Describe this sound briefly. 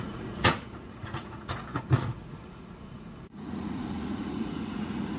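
JCB backhoe loader's diesel engine running while the backhoe bucket breaks old culvert concrete.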